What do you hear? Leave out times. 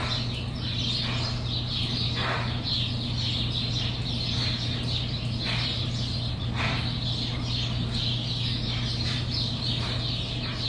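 House sparrows chirping.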